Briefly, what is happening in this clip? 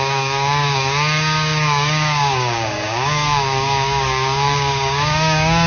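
Gas chainsaw cutting up pecan limbs, its engine pitch rising and dipping again and again as the chain bites into the wood and frees up.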